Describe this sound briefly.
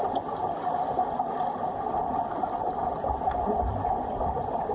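Steady underwater noise of a swimming pool, heard by a submerged camera: an even, muffled rushing with a few faint clicks.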